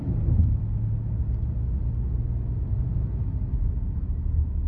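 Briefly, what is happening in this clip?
Car engine idling.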